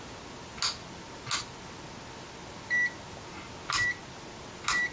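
Rotary selector dial of an Amazon Commercial 90DM600 multimeter being turned, clicking into position four times, with the meter giving short high beeps, one about three seconds in and brief ones just after the last two clicks.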